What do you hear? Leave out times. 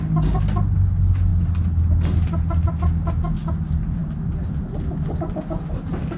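Backyard chickens clucking in a coop.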